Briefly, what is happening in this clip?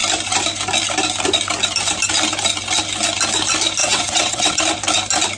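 Wire balloon whisk beating eggs and sugar in a glass bowl: a fast, steady clatter of the wires ticking against the glass.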